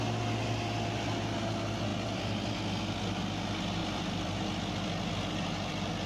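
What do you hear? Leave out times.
Sonalika 750 tractor's diesel engine running steadily under load while powering a North Agro straw reaper through wheat stubble.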